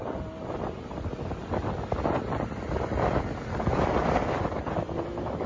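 Wind buffeting the microphone of a camera on a moving motorcycle, a choppy rushing noise over the low drone of the motorcycle and road.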